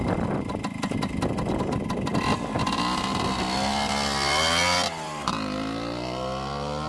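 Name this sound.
motorcycle engine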